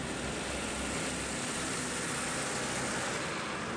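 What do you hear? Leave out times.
A convoy of tractors driving past, their diesel engines running, with a steady rush of noise that swells and fades as each vehicle goes by.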